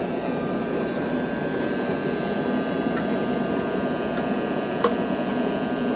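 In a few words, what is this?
cylindrical grinder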